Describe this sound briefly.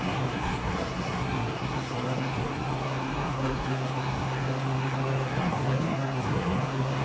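Cabin noise of a BMW 330i driving at steady speed: a steady low engine hum over tyre and road rumble.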